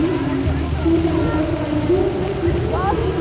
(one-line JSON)
{"title": "Jana Pawła, Siemianowice Śląskie - kids party at the main square", "date": "2019-05-25 12:05:00", "description": "kids party with amplifier and bouncy castle at the main square, echoes\n(Sony PCM D50)", "latitude": "50.31", "longitude": "19.03", "altitude": "275", "timezone": "GMT+1"}